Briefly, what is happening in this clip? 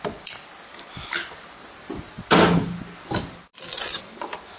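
Sparse light clicks and knocks of small objects being handled.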